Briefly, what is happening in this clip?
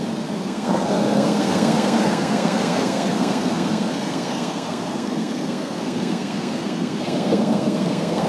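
Surf breaking on the beach: a steady rushing wash that swells with each breaking wave.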